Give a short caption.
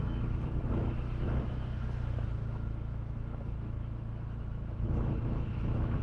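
Motorcycle engine running as it is ridden, its note rising and falling with the throttle.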